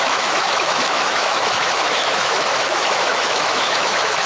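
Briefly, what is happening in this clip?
A rocky stream flowing in small cascades: a steady rush of water.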